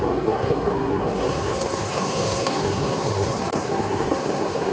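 Butter-coated bread rolls sizzling on a nonstick tawa, the hiss growing louder about a second in, while a knife scrapes against the pan as the rolls are turned to brown each side.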